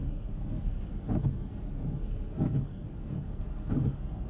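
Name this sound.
windshield wiper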